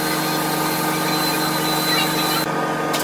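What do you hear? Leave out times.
Tool-and-cutter grinder running steadily, its motor and grinding wheel giving a constant hum of several tones.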